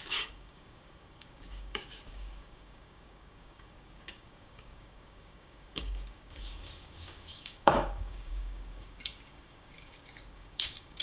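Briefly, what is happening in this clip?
Kitchen knife slicing raw meat on a bamboo cutting board, with the pieces scraped into a stainless steel bowl: soft cuts and scrapes with light knocks.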